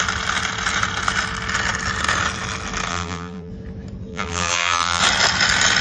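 Plastic toy car's wheels rolling and scraping on a hard stone floor as it is pushed back and forth, with a rattle from its wheels and gearbox. It goes quiet for about a second as the car is lifted, then scrapes louder when it is set down and pushed again.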